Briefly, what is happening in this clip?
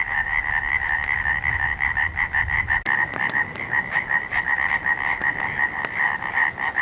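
Dense chorus of frogs calling, many voices merging into a fast, unbroken pulsing trill.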